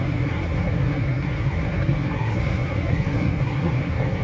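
Unimog truck's engine and drivetrain running steadily under way, heard inside the cab: a loud, even rumble with a constant hum over it.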